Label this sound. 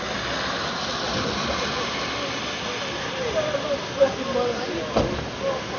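street traffic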